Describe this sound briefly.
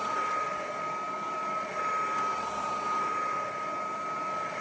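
Kirby Tradition upright vacuum cleaner running over carpet with a steady, high motor whine.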